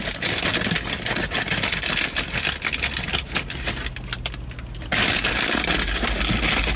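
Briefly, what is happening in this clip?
Paper fast-food packaging being handled, rustling and crinkling in two long stretches that each start abruptly.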